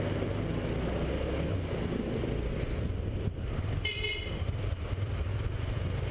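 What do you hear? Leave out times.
Honda CBX 250 Twister single-cylinder motorcycle riding in city traffic, heard from the pillion's helmet: steady engine running under low wind rumble, with street traffic around.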